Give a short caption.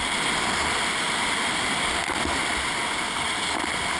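Steady rush of whitewater rapids heard up close from a kayak.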